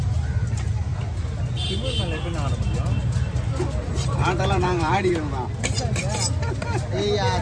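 People talking over a steady low rumble of market noise. About six seconds in come a few sharp knocks, the cleaver striking the wooden chopping block.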